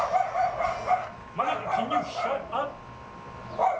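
A dog yipping and whining, with voices.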